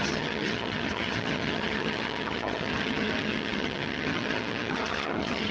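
A motor vehicle's engine running steadily over a dense hiss of street noise, with a few short clatters near the end.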